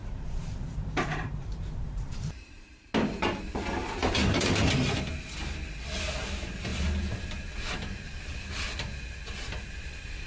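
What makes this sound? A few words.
oven tray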